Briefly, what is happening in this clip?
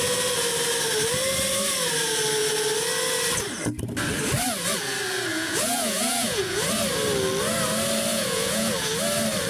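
Brushless motors and propellers of an FPV quadcopter whining, the pitch wavering up and down continually with the throttle.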